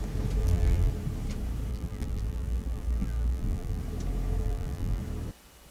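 A car driving, heard from inside the cabin: a steady low rumble of engine and road noise. It cuts off abruptly near the end.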